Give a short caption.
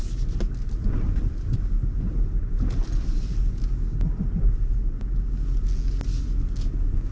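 Land Rover engine running at low speed on a muddy off-road track, heard from inside the cabin as a steady low rumble.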